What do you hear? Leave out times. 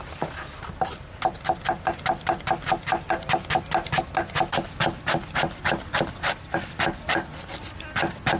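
Cleaver chopping a banana flower into fine shreds on a wooden chopping board.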